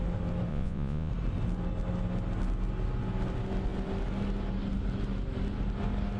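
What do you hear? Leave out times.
Seat Leon Cupra's engine heard from inside the cabin while driven hard, its pitch rising and falling with throttle and gear changes over a constant low rumble of road and tyre noise.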